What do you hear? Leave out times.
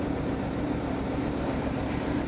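Steady machinery drone of a ferry's engines, with a constant hum.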